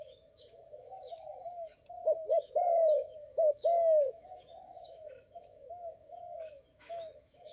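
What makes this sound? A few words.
dove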